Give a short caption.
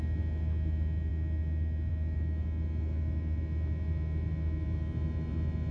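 Cabin noise inside a Boeing 737-800 in flight: a steady, loud low drone from the CFM56-7B engines and airflow, with several steady whining tones above it.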